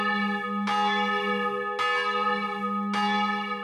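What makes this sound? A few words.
church bell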